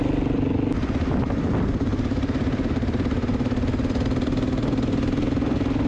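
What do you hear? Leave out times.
Big single-cylinder Honda XR dual-sport motorcycle engine running steadily while riding on a dirt road, with a fairly even engine note and small changes in revs.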